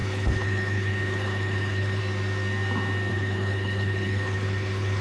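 Steady low electrical mains hum with a faint thin high whine and light hiss, and one soft click about half a second in.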